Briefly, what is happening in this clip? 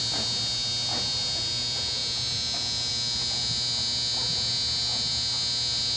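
Steady electrical buzz and hum with a high hiss, unchanging throughout, with a few faint soft knocks now and then.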